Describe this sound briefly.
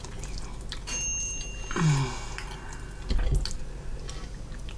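A woman chewing food with soft clicks and crackles.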